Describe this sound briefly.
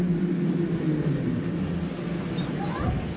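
Go-kart motor humming steadily as the kart drives, heard from on board.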